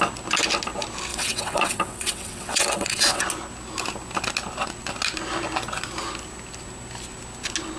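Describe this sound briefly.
Irregular plastic clicks, creaks and scrapes as the circuit boards of a Vivitar 2800 flash are worked loose and pulled out of its plastic housing by hand.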